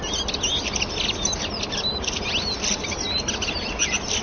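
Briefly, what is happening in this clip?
Redwing flock chattering: many short, high chirps overlapping without pause.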